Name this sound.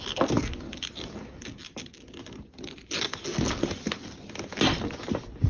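handbag handling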